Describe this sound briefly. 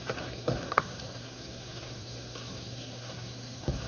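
Thick cheesy macaroni being stirred in a foil pan with a wooden spoon: soft squishes and occasional short taps and crinkles from the foil, over a steady low hum.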